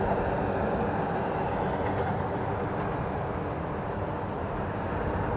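Lockheed WC-130J's four Rolls-Royce AE 2100 turboprop engines running at taxi power: a steady propeller drone with a deep rumble underneath.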